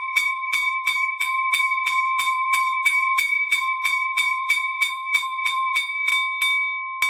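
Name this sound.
bell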